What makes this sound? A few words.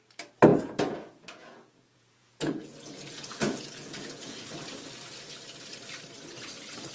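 water tap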